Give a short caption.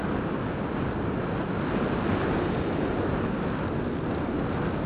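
Airflow rushing over the onboard camera of a Bixler 2 RC foam plane in flight.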